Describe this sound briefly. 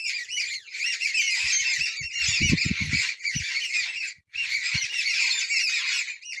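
A flock of jungle babblers chattering.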